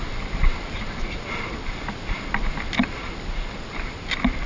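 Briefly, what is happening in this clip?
Wind buffeting an action camera's microphone, with scattered footsteps and light knocks on rock.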